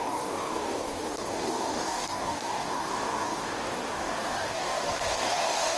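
Steady rushing outdoor noise, with a few faint clicks.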